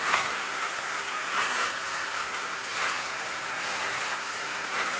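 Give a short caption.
Heavy rain falling steadily, with water pouring off roof edges and splashing onto the concrete below.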